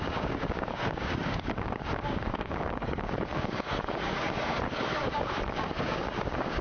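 Steady road and wind noise of a moving vehicle, with wind buffeting the microphone.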